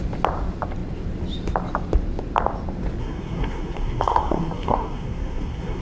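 A handful of sharp clicks and knocks at irregular intervals, each with a short ring, over the steady low hum of an indoor bowls hall.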